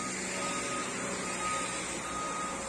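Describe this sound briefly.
Asphalt road roller's reversing alarm beeping at an even pace over its diesel engine running.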